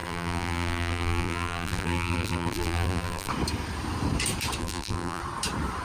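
Low rumble and hum of a passing motor vehicle. Several sharp clicks in the second half as a glass door is pushed open.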